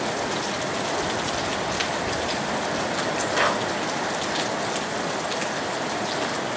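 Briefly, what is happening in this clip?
Steady rain falling, an even hiss dotted with the ticks of single drops.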